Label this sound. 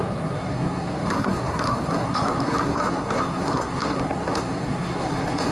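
screwdriver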